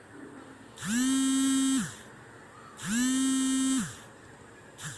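Realme smartphone vibrating for an incoming call: two buzzes about a second long, two seconds apart, each rising in pitch at the start and dropping at the end, then a brief weak buzz near the end. No ringtone plays because the phone is set to silent.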